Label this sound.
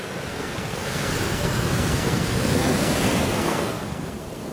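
ocean waves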